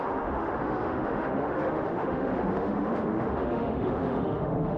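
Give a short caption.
F-16 Fighting Falcon fighter jets flying overhead: steady jet engine noise whose tone slowly sweeps up and down as they pass.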